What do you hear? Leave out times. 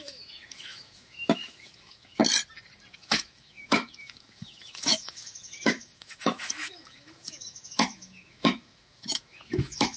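Heavy cleaver chopping a whole country chicken into pieces on a wooden tree-stump block.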